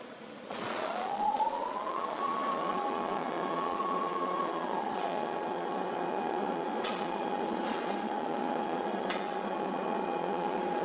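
Electric motor whine of assembly-line machinery over a factory hum. The whine rises in pitch about half a second in and holds, then drops to a lower steady tone about four and a half seconds in and stops near the end, with a few sharp clanks along the way.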